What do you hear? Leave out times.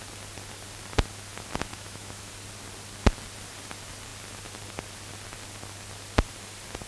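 Blank soundtrack of a silent newsreel film.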